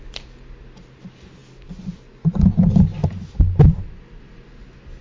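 Handling noise: a cluster of loud, low thumps and rumbles with a few sharp knocks, about two and a half seconds in and lasting under two seconds, as the drawing paper is shifted on the desk.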